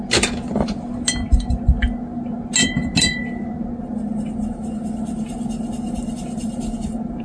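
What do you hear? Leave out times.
Paintbrush knocking against a white ceramic mixing palette while paint is mixed in a well: a few light clinks with short ringing.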